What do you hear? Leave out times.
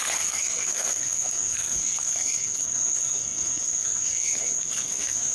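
A steady, high-pitched drone of night insects, held without a break, with scattered rustles and steps through undergrowth.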